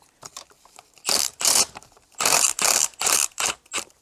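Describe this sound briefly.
Loosening the 14 mm top fork clamp bolts on a Suzuki DR650.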